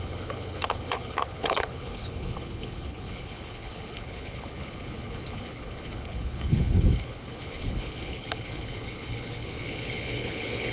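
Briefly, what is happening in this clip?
Bicycle ride on a crushed-stone rail trail: the tyres roll with a steady low rumbling noise.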